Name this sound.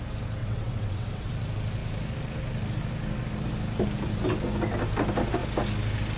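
nail gun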